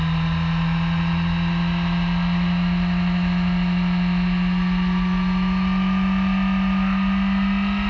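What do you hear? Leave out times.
Honda sport bike engine running at track speed.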